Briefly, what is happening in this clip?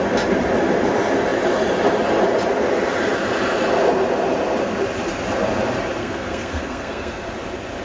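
Electric-locomotive-hauled passenger train passing close by, its wheels running on the rails.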